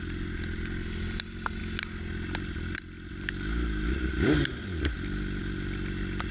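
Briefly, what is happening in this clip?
Motorcycle engine running steadily at a low idle, with scattered sharp ticks of rain hitting the camera.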